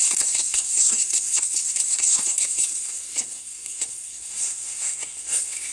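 Metal spatula scraping and tossing flattened rice (chire) with vegetables in a metal kadai: quick repeated scrapes for about the first three seconds, then only a few. A steady frying sizzle runs underneath.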